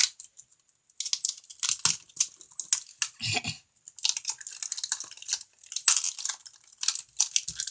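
Monster High Minis blind-bag wrapper crinkling and tearing as hands work it open: a couple of crackles at first, then irregular crackling from about a second in.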